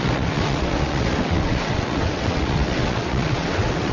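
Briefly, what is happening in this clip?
Motorboat running at speed: a steady low engine hum under the rush of churning water and wind buffeting the microphone.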